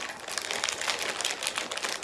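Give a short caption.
Crinkly packaging rustled and crumpled by hand in irregular bursts with short pauses, as the small pieces of a collectible figure are unwrapped.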